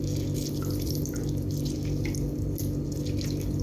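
Liquid dripping into a pressure-cooker pot of spiced rice water: scattered small drips and plops over a steady low hum, with a sharper plop near the end.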